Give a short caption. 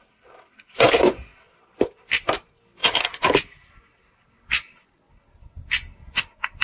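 Plastic art markers being handled.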